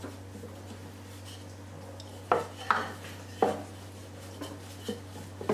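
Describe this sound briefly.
Kitchen handling noises: a wooden rolling pin rolling out pastry on a wooden board, with several sharp knocks and clatters as the pin is moved and set down.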